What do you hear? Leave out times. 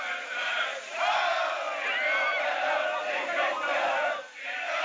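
A large crowd of men shouting, whooping and cheering all at once while being drenched by a fire truck's water spray.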